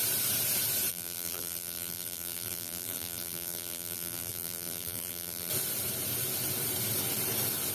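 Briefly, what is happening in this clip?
Onion-tomato masala with mint and coriander leaves sizzling in a pressure cooker while being stirred with a wooden spatula, with a few light knocks of the spatula against the pot.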